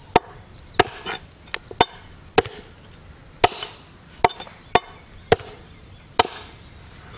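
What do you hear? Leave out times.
Cleaver chopping through rooster meat and bone on a wooden log-slice chopping block.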